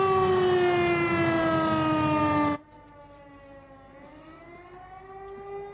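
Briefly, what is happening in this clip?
Air-raid warning siren wailing: a loud held tone that slides slowly down in pitch.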